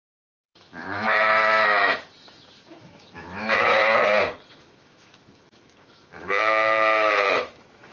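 Sheep bleating three times: long, low, steady-pitched bleats of just over a second each, a couple of seconds apart.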